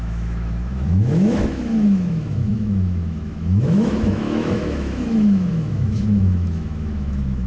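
Maserati GranTurismo 4.2-litre V8, heard from inside the cabin, idling in Park and revved twice. Each time the revs climb quickly to a peak and then fall slowly back to idle, once about half a second in and again about three and a half seconds in.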